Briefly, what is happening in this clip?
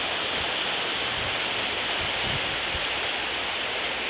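Steady hiss and wash of very shallow sea water running over sand at the water's edge.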